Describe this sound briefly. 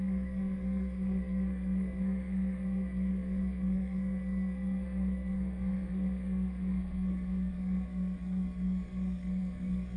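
Jet ski engine running at speed, a steady loud drone over rushing water and spray.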